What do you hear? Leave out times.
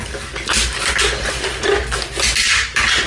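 Table sounds from a meal. Foam drink cups are handled and a drink is sipped through a straw.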